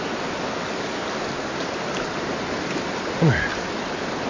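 Shallow mountain creek running steadily over rocks. About three and a half seconds in, a short vocal exclamation falls in pitch.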